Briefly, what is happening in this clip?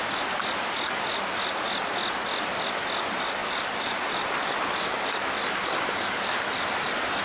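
An insect, cricket-like, chirping in a steady, regular rhythm of short, high pulses.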